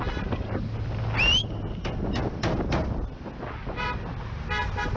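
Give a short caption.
A sportbike engine running at high revs.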